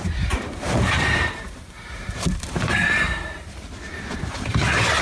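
Old, rotting car trunk carpet being pulled up and torn loose in several rasping tugs, with a sharp knock about two seconds in.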